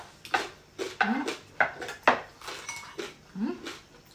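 Metal forks and spoons clinking and scraping against plates, a sharp clink about every half second, with chewing and mouth sounds of eating.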